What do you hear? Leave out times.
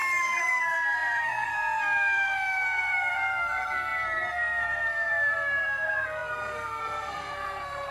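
Several fire truck sirens wailing together and overlapping.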